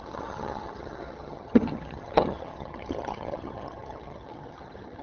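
A wooden paddle working in river water beside a small boat: a steady rush and slosh of water, with two sharp knocks about one and a half seconds in, the second just over half a second after the first.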